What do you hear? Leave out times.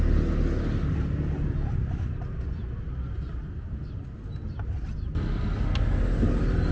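Street traffic: motor vehicle engines running, with people's voices in the background.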